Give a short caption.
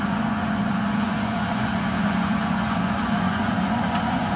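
Self-propelled forage harvester chopping maize while a Ford 8670 tractor with a silage trailer runs alongside: a steady mix of diesel engines and the chopper running under load, unchanging in pitch and level.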